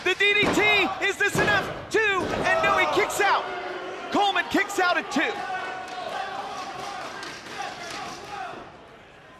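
Sharp slaps and thuds on the wrestling ring, mixed with loud shouted voices, busiest in the first few seconds and again around five seconds in, then dying down near the end.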